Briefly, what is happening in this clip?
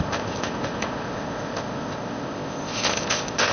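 Vinyl wrap film being worked by hand over a car roof.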